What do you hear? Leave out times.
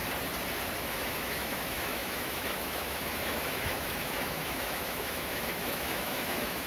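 Steady rain falling on a corrugated zinc roof: a dense, even hiss without separate drops standing out.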